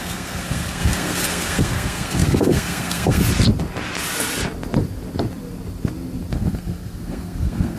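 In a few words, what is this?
wind noise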